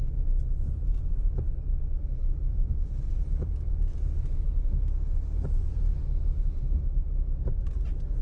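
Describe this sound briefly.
Rain drumming on a car's roof and glass, heard from inside the cabin: a deep, steady rumble with many sharp drop hits scattered through it.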